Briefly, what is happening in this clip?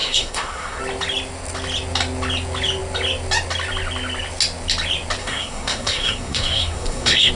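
Budgerigars chirping and chattering in quick short calls.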